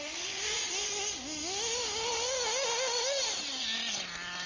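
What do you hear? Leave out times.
Small nitro engine of a Hobao Hyper 7 1/8-scale RC buggy, revving up and down over and over as it is thrashed around a dirt track.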